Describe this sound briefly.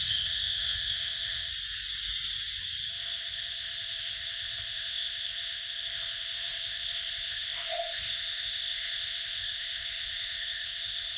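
Steady high-pitched hiss of forest background.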